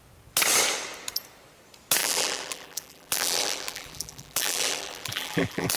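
Five suppressed shots from a Beretta 21A .22 LR pistol fitted with a suppressor, fired in a steady string about one and a quarter seconds apart, each sharp report trailing off in echo.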